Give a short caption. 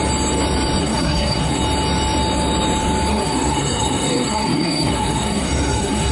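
Jet aircraft engine running steadily.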